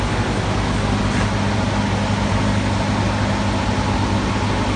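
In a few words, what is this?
machine hum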